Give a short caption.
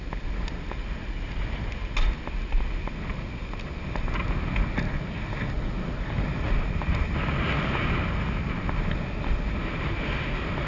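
Wind rushing over the microphone and the rumble of tyres on asphalt from a bicycle being ridden.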